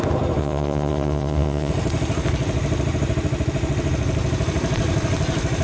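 A small engine idling with a fast, even pulsing beat.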